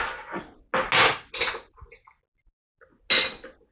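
A kitchen knife cutting a lemon on a cutting board and utensils being handled: about five short knocks and clatters, the loudest about a second in, then a last one near the end.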